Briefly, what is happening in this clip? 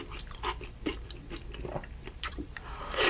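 Wet chewing and lip-smacking of boiled shrimp in butter sauce: dense small clicks and squishes throughout.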